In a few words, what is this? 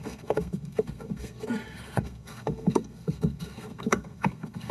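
hand handling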